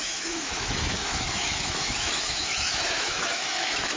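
Electric Traxxas Slash 4x4 short-course RC trucks running on the track, their motors and tyres making a steady high hiss, with a few short knocks near the end.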